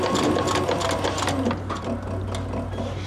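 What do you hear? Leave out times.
Cobra Class 18 leather sewing machine stitching through leather.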